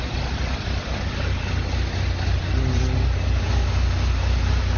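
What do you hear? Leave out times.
Heavy diesel truck engine idling with a steady low rumble, a few light clicks over it.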